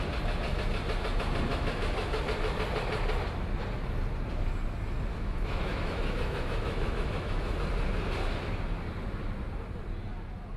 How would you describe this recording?
Sound from station construction